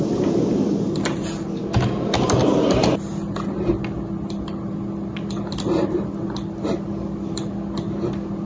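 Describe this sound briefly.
Computer keyboard typed on in short bursts of clicks, over a steady low hum.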